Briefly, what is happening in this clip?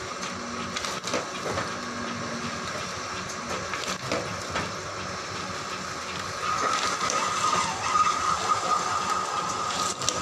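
Paper dona (leaf-cup) making machine with two dies running.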